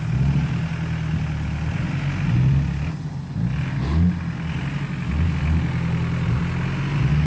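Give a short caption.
Land Rover Defender's engine working under load, revving up and down again and again as it crawls through a flooded, muddy track.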